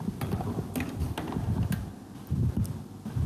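Scattered light clicks and a few soft low thumps from an actor moving about a stage and handling a canister vacuum cleaner, which is not running.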